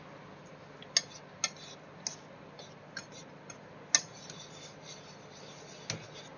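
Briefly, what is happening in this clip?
Metal wire whisk mixing dry flour in a bowl.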